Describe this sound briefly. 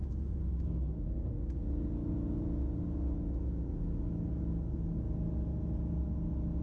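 Mercedes 5.8-litre twin-turbo V8 heard from inside the cabin while cruising on light throttle: a steady low rumble whose pitch drifts up and down a few times with speed.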